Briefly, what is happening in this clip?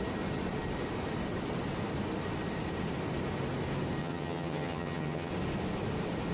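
Long container freight train passing close along the platform: a steady rolling noise of wagon wheels on the rails, with a faint high whine at times.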